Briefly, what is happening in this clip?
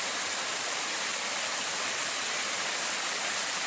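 Steady rushing of flowing river water, an even hiss with no change.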